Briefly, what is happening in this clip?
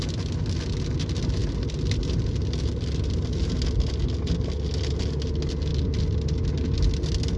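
Rain falling on a car's roof and window glass as dense small ticks, over a steady low rumble from the car.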